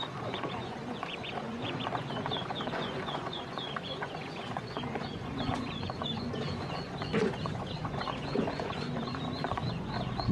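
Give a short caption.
A group of black and yellow ducklings peeping without pause, a dense stream of rapid, high, short chirps, as they peck feed from a plastic basin, with scattered taps and scuffles.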